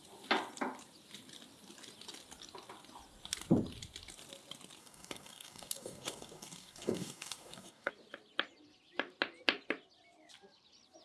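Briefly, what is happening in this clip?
Irregular clicks and knocks of things being handled.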